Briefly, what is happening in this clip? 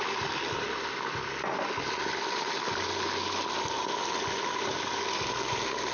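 Mutton shank pieces sizzling as they fry with browned onions in oil in a pressure cooker, stirred with a spatula.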